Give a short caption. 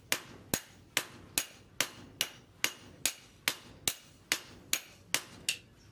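Hammer blows on a steel cleaver blade, cut from a tractor disc, lying on a post anvil: sharp metal-on-metal strikes.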